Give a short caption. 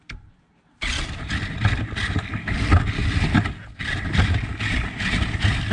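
Remote-control car running in bursts, its motor and gears whirring loudly.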